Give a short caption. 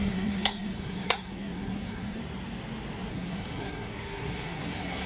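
A hammer tapping a socket used as a driver to seat a pilot bearing into the flywheel's centre: a few sharp metal knocks.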